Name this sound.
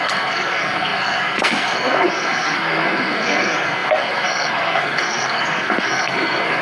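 insects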